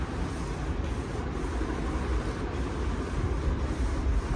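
A steady low rumble, with faint scrapes and rustles of gloved hands pressing potting soil and handling plastic.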